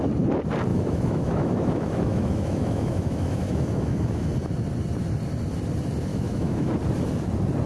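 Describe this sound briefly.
Steady wind noise rushing over the microphone of a motorcycle being ridden at speed on a wet road, covering most of the engine and tyre sound.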